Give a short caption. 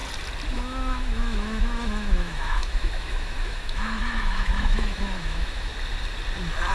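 Shallow river riffle rushing around a kayak, with paddle strokes splashing in the water. A person's voice makes long, drawn-out, wordless sounds over the water noise for most of the time.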